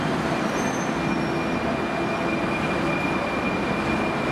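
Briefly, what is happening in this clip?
Fertagus series 3500 double-decker electric multiple unit running alongside the platform: a steady rail rumble with a motor whine on top.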